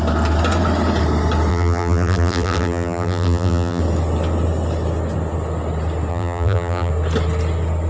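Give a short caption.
Hitachi Zaxis 48U mini excavator's diesel engine running steadily while it digs, with scattered knocks and scrapes of the bucket working loose soil.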